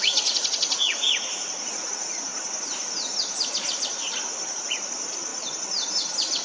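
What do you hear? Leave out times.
Steady high-pitched drone of insects, with bird calls.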